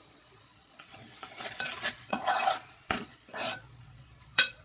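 Metal spoon stirring tomato and chilli paste into sizzling onion and spice masala in a metal pot. Several scraping strokes begin about a second in. Two sharp clinks of the spoon against the pot follow, the louder one near the end.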